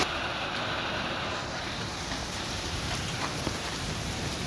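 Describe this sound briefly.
Hail and heavy rain coming down in a steady hiss.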